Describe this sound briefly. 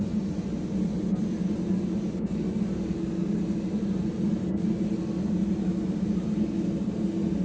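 Gravity-feed spray gun hissing as it sprays a base coat of paint.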